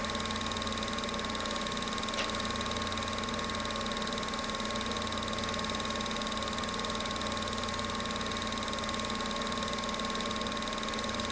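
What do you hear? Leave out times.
Home-movie film projector running.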